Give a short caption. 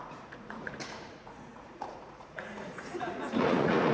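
Table tennis ball clicking off bats and table at uneven intervals.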